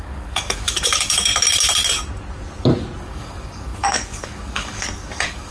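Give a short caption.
Metal and glass clinks from handling coffee-making gear.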